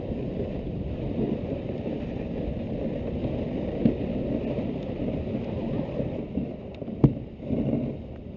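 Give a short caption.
Dog sled running over a snow trail.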